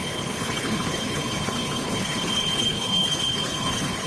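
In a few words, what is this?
helicopter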